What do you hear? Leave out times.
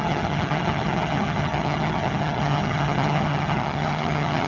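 Maxxi Bimo rice combine harvester running steadily while harvesting, its engine and threshing machinery making a continuous mechanical noise.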